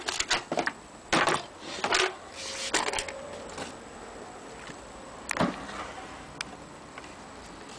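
Metal catches on a portable gramophone's case being worked by hand, giving a run of sharp clicks and clacks, then a single knock about five and a half seconds in as the case is opened.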